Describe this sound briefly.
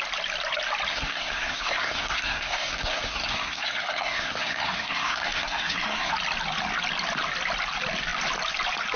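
Steady rushing hiss of a small forest stream.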